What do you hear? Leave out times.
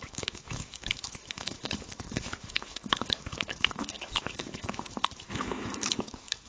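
Close-miked ASMR mouth sounds made into a cupped hand: a dense, irregular run of small clicks and crackles.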